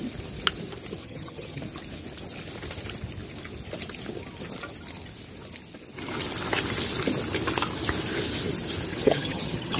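Chrouk Kandorl piglets rooting and moving about in dry dirt, with faint pig sounds. About five and a half seconds in, the sound steps up louder and noisier.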